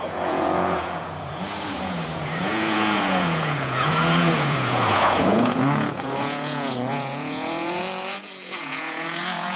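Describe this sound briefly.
Classic rally cars at racing speed on a tarmac stage, one after another. Each engine climbs hard in pitch through the gears and drops sharply when the driver lifts off for a corner.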